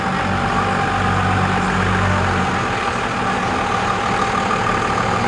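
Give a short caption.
A motor vehicle running.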